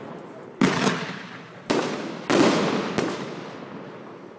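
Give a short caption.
Aerial fireworks bursting: four sharp bangs.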